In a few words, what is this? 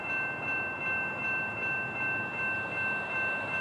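crossing bell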